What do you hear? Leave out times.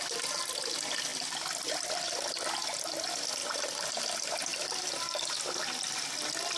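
Water running steadily into a tub of koi, splashing and bubbling as fresh water is added to acclimatise the fish.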